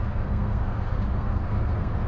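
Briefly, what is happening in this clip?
Cab interior of a Hyundai coach cruising on an expressway: a steady low engine drone mixed with road and tyre noise.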